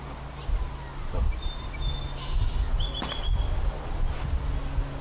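A single sharp smack about three seconds in as a fist lands on a man's chest, over a low rumble of wind on the microphone.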